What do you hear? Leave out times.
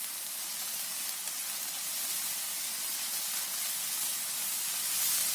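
Marinated chicken pieces sizzling on a hot ridged grill pan.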